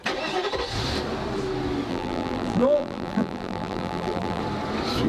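Volkswagen Passat W8's 4.0-litre W8 engine, breathing through an open cone air filter, fires up just after the start and runs at idle, growing a little louder toward the end. Its intake noise is strongly noticeable.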